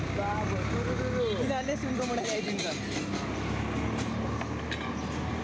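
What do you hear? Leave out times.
Road traffic under people's talk.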